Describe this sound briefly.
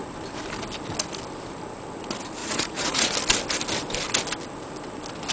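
Abyssinian kitten scrabbling and pouncing on a quilted blanket: irregular bursts of scratchy rustling and patter from its paws and claws on the fabric, against a steady faint hiss.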